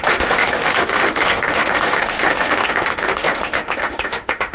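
A small audience clapping in applause, the claps thinning out and stopping shortly before the end.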